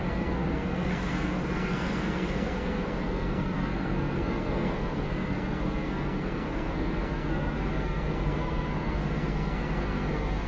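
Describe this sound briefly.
On-board running sound of a JR Hokkaido KiHa 201 series diesel railcar under way: its diesel engine pulls under power over the steady rumble of the running train, with the engine note climbing slowly.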